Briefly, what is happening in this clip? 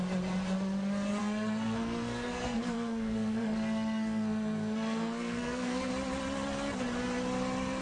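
Osella CN2 group CN 2-litre sports prototype engine, recorded onboard, running at high revs up a hillclimb. The pitch climbs and drops again and again, with sudden steps at the gear changes and a deeper dip as it slows for a bend about half-way through.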